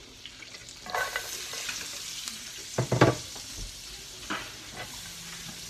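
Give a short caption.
Shrimp teriyaki in oyster sauce and honey sizzling in a frying pan as it is stirred, with a utensil knocking against the pan now and then.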